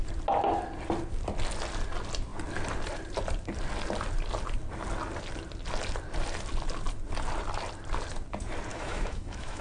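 A hand squeezing and kneading thick gram-flour pakora batter full of chopped potato, onion and rocket leaves in a plastic bowl: irregular wet squelching and crunching strokes.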